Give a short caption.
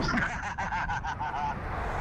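Wind rushing over the microphone with road noise from passing traffic, heard from a moving e-bike.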